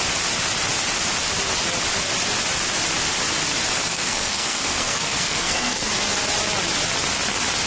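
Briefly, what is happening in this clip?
Steady rushing noise of a swollen, fast-flowing flash-flood torrent of muddy water sweeping past after a cloudburst.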